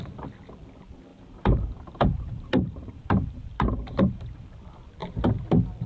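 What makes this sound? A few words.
knocking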